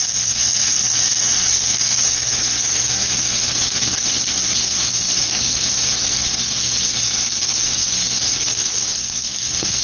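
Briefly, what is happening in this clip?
Bacon-wrapped grilled cheese sandwich sizzling in bacon grease in a frying pan.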